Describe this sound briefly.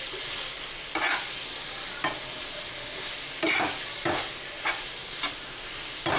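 Grated paneer and sautéed onion, tomato and carrot sizzling steadily in a non-stick frying pan.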